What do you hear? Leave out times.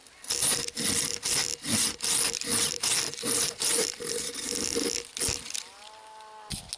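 Silky Sugoi 360 Japanese pruning saw cutting through a live tree branch by hand.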